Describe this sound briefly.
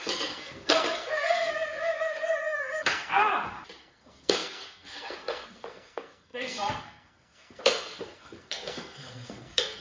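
Knee hockey on a wooden floor: a busy run of sharp clacks and knocks from mini sticks.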